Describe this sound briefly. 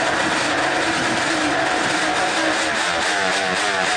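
Snowmobile engines running hard in a drag race, loud and steady.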